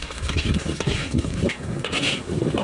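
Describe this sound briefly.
Eggs sizzling and frying in oil in a large black iron kadai, with a perforated metal skimmer repeatedly scraping and knocking against the pan as they are stirred.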